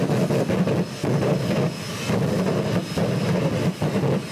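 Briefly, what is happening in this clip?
Jet dragster's turbine engine running with the afterburner lit, firing rapid, choppy pops and bursts of flame over a continuous roar.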